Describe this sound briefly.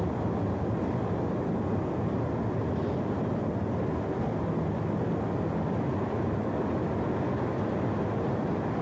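A tornado's loud, steady low roar, an unbroken rumble with no let-up.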